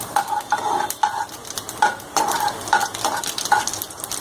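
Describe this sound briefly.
Cumin seeds frying in hot mustard oil in a kadai: irregular sharp pops and crackles over a faint sizzle as the seeds are stirred around the pan.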